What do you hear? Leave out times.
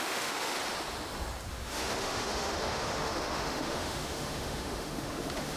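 Small waves breaking and washing up a sandy beach.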